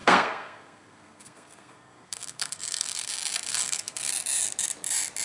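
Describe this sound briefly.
Glass cutter's wheel scoring a sheet of textured art glass along a template.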